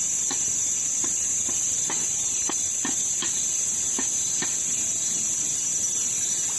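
Steady high-pitched drone of an insect chorus, crickets or cicadas, with a few faint, irregular clicks or taps scattered through it.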